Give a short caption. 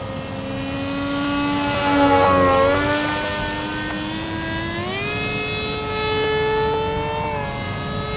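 Motor of a small radio-controlled model airplane in flight, a buzzing whine whose pitch rises and falls again and again as it changes speed and distance.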